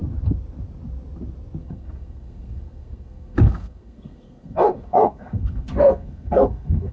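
A dog barking: one sharp bark about three and a half seconds in, then a quick run of about five barks.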